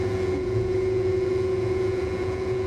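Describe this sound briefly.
Electric passenger train running at a steady speed, heard from the driver's cab: continuous rumbling running noise with a steady whine from the traction drive that creeps slightly higher in pitch.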